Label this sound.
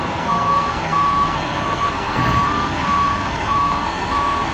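garbage truck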